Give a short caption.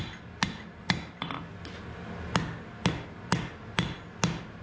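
Hand hammer striking a red-hot wrought iron axe head on a steel anvil.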